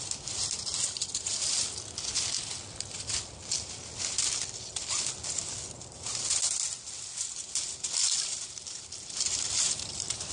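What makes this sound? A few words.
twigs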